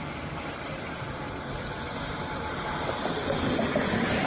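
Steady road and engine noise of a car on the freeway, heard from inside the cabin, growing a little louder about three seconds in.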